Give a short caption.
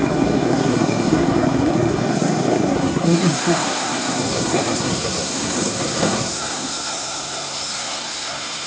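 A standing 205 series electric train's equipment running with a steady hum.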